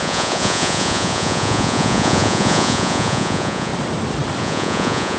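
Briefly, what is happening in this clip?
Sea waves breaking and washing over shoreline rocks.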